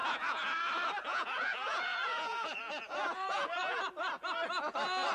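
A man laughing hard and without a break, a long run of hearty, cackling laughter.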